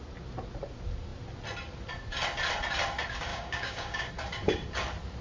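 Wind rumbling on the microphone. A couple of seconds of quick rattling and rustling come in the middle as a small bass is unhooked by hand, followed by a single knock.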